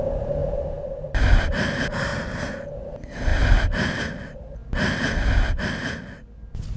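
A person breathing heavily: three long, noisy breaths of about a second each, with short pauses between them.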